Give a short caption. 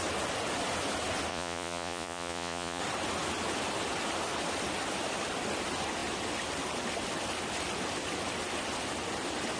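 Mountain stream rushing over boulders and splashing down small cascades: a steady, unbroken rush of water.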